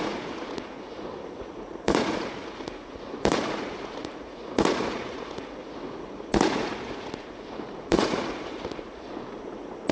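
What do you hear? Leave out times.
Fireworks shells bursting in a long string of sharp bangs, each trailing off in an echo.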